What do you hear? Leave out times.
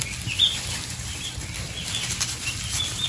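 Young turkey poults peeping softly: scattered short, high chirps over a low steady hum.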